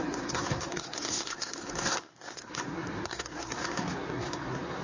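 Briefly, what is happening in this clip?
Foil wrapper of a Topps Platinum football card pack being torn open and crumpled.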